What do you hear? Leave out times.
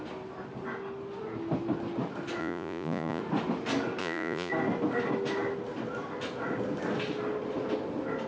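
Fukuoka City Subway 1000N series electric train heard from inside the car, pulling away from a stop.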